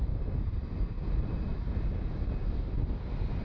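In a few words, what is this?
jet engine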